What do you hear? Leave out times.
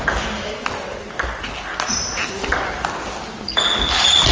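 Table tennis ball clicking off bats and the table during a rally: a string of short, sharp pocks at an uneven pace.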